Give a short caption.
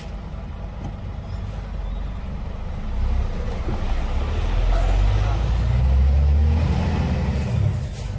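A truck's diesel engine runs as a low rumble heard from inside the cab while the truck rolls along.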